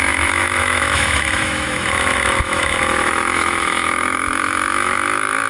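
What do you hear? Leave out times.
Race quad engine revving hard at racing speed, its pitch rising and falling as it runs through the gears.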